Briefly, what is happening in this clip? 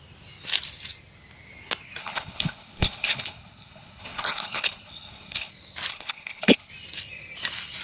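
Wood campfire crackling in irregular bursts, with a few sharp loud pops.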